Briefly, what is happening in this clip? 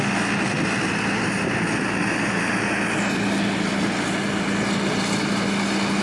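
Manure lagoon agitation boat running steadily, its engine keeping up a constant hum over the rush of the slurry it is churning.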